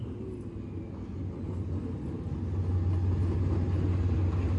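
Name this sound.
diesel locomotive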